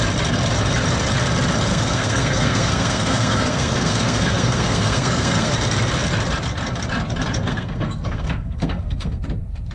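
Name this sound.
anchor windlass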